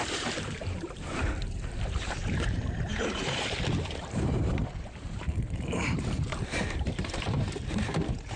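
Water splashing and slapping at the side of a small fishing boat as a hooked dorado thrashes at the surface, with wind on the microphone and scattered sharp splashes and knocks, most of them in the second half.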